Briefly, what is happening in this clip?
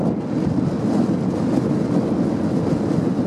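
Boeing 777-200ER's twin turbofan engines running steadily at low power while the airliner taxis and turns, a dense rumble with a constant hum through it. Wind buffets the microphone.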